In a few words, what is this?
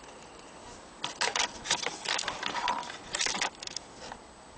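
clock parts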